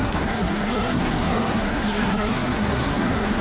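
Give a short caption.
Douglas squirrel gnawing and nibbling scales off a green giant sequoia cone: faint chewing and crunching.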